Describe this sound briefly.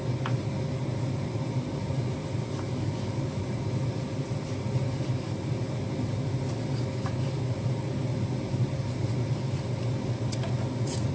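Steady low mechanical hum of a running kitchen appliance, with a few sharp knocks as a knife and a plastic container are handled on a wooden cutting board.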